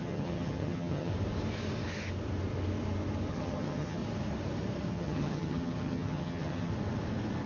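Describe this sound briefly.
A line of GE diesel-electric freight locomotives passes close, engines working hard up a grade, with a loud steady low drone and rolling wheel noise on the rails.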